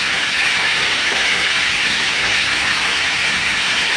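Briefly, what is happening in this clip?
A chorus of cicadas: a steady, high-pitched hissing drone that holds on without a break.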